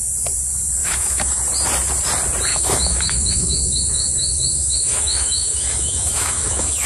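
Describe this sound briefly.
Rainforest insects trilling steadily at a high pitch.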